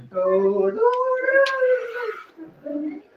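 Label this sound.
child voice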